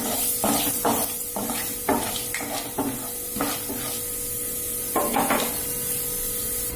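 Chana dal sizzling in oil in a non-stick pan, stirred with a wooden spatula in short scraping strokes about twice a second that stop about five and a half seconds in, leaving only the sizzle. The dal is being fried until it turns golden-red.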